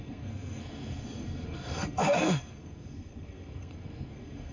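A person coughs once, loudly, about two seconds in, the cough ending in a voiced sound that drops in pitch, over a steady low rumble.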